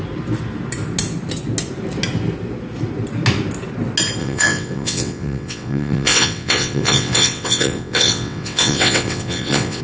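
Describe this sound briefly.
Metal spoon and fork clinking and scraping against a ceramic bowl and plate while scooping rice, sardines and string beans.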